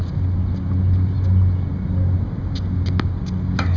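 A tennis ball struck with a racquet on a backhand near the end, a sharp pop just after a fainter click, over a steady low rumble of wind on the microphone.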